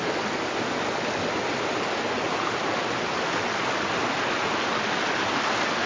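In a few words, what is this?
stream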